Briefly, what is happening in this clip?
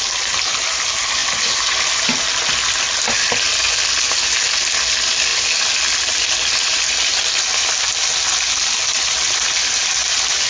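Metal chopsticks clicking and scraping against a stainless steel bowl as chopped chamnamul is mixed into pancake batter.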